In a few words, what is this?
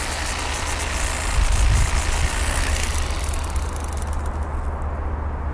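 electric knife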